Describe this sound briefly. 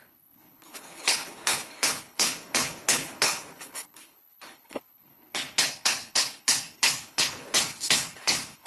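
Hand hammer striking at the foot of an aluminium door frame that is being knocked loose for removal.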